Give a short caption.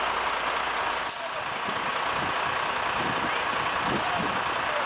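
Heavy truck diesel engines idling steadily in a line.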